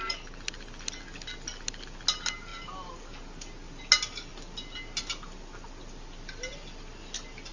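Metal forks clinking and scraping against ceramic dinner plates while eating, in scattered light clicks, the loudest about four seconds in.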